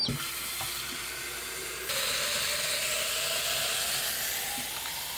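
Kitchen faucet running water into a glass chick-waterer jar. The stream gets louder about two seconds in, with a rising note as the jar fills. Chicks peep briefly at the very start.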